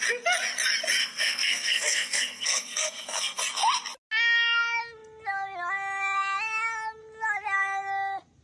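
For about four seconds a dense crackling noise with many quick clicks, then a domestic cat yowling in long drawn-out calls whose pitch steps up and down. It stops briefly near the end, then starts another long yowl.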